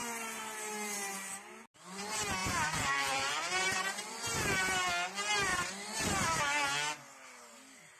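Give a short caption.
A motor running and revving, its pitch swooping up and down again and again.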